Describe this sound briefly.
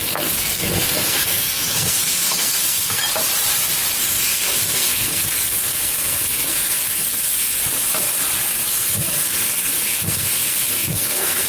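Julienned ginger sizzling in hot oil in a wok, with a steady hiss. It is stirred with a spatula that knocks against the pan every so often.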